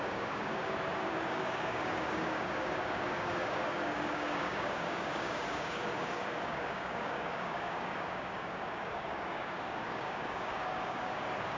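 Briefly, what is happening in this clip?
An Airbus A321's two jet engines at takeoff thrust during the takeoff roll and rotation: a steady roar.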